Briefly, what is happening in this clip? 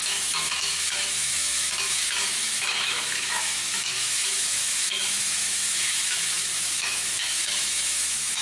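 Chopped onion frying in a thick layer of oil in a stainless steel pan, sizzling steadily while a metal utensil stirs it, clicking and scraping against the pan many times.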